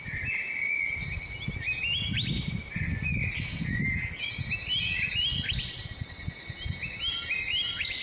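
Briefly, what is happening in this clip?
Small birds chirping in short, quick notes over a steady, high-pitched insect trill, with a few low rumbles of wind on the microphone.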